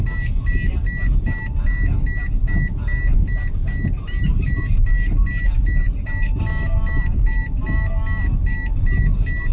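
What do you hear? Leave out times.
Car cabin noise while driving slowly on a wet road: a steady low rumble of engine and tyres, with a thin, steady high-pitched tone running underneath.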